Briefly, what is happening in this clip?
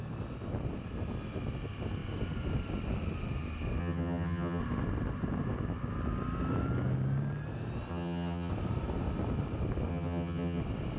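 Yamaha Tracer motorcycle engine running under way, with wind noise.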